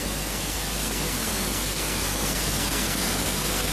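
Steady hiss of background room and recording noise, with no distinct event; it grows slightly louder over the few seconds.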